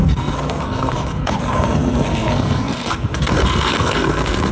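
Skateboard wheels rolling over stone paving, with two sharp clacks of the board striking the ground about two seconds apart.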